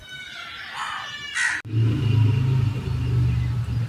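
A high, chirping sound rises near its end and breaks off abruptly under two seconds in. A loud, steady low hum, like an engine running, then carries on to the end.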